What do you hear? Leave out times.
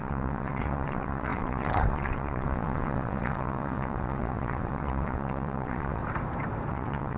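Hobie Lynx kayak under way on a lake: water washing steadily along the hull.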